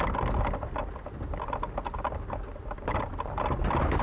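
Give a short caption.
Aluminum ATV trailer being backed up, heard from a camera mounted on it: a steady low hum with a single knock early on.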